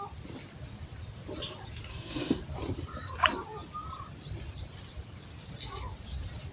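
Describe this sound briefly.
Insects chirping steadily in the waterside grass: one continuous high trill over a lower chirp that pulses on and off.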